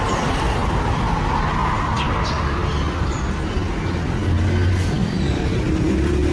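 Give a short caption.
Road traffic.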